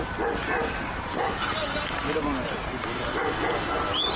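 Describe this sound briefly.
Footballers' distant shouts and calls, many short overlapping voices during play.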